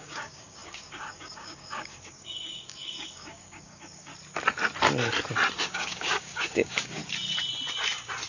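A yellow Labrador and a German Shepherd panting hard, louder from about four and a half seconds in.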